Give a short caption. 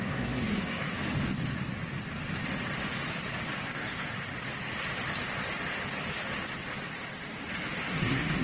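Heavy rain pouring down in a thunderstorm, a dense steady hiss of rain on surfaces.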